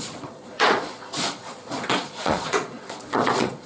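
Scattered knocks and clunks of a drawer and tools being handled while rummaging for gloves and a tool, the sharpest knock about a second in.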